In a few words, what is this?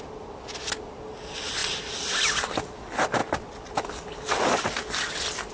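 footsteps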